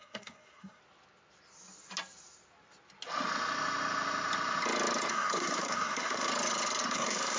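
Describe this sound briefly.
A few light clicks and knocks as a rough wood blank is fitted on the lathe.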